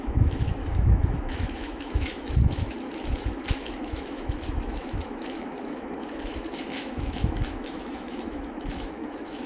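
Plastic candy wrappers crinkling and crackling irregularly as small chocolates are unwrapped by hand, with a few dull thumps in the first three seconds.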